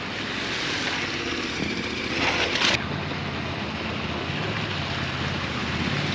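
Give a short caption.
KTM 890 Adventure R's parallel-twin engine running as the bike is ridden off-road, with wind noise on the helmet microphone. Past the midpoint it settles to a steadier, lower note. The sound changes abruptly a few times.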